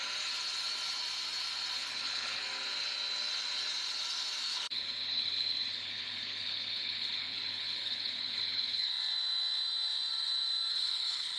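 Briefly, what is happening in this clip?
Sliding table saw running with a steady high whine, its blade cutting into a round wooden leg several times to cut the shoulders of a tenon. The longest cut comes mid-way.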